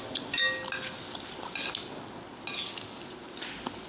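Metal fork clinking and scraping against a cut-glass bowl while scooping up noodles: several sharp, ringing clinks, the loudest about half a second in.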